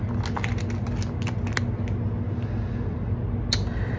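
Light clicks and taps of small camera accessories and their packaging being handled, a handful of sharp ticks spread through, over a faint steady low hum.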